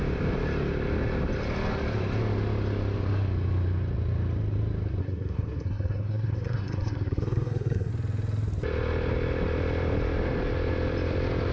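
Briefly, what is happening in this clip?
Motorcycle engine running steadily while riding over a dirt track.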